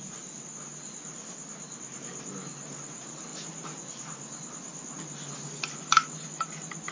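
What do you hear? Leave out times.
Metal parts of an SKS rifle clicking and knocking against each other and the wooden stock as the rifle is reassembled: a few scattered sharp clicks.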